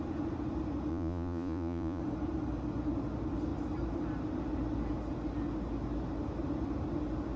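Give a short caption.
Jet airliner cabin noise during the climb after takeoff: the steady drone of the engines and rushing air.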